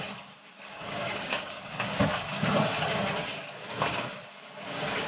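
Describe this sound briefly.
Fish and ginger slices frying in hot oil in a nonstick pan: a crackling sizzle that rises and falls in level.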